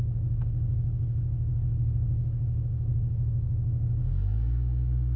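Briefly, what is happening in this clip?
Turbocharged 2JZ-GTE inline-six in a Holden VH Commodore wagon, heard inside the cabin.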